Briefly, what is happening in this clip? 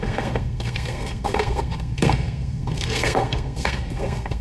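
Scattered clicks, knocks and rustling of small objects being picked up, moved and set down on a workbench, over a steady low background hum.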